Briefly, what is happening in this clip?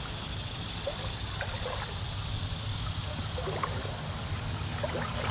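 River water trickling and lapping against a canoe's hull as it drifts, in many small irregular splashes over a steady low rumble and a high hiss.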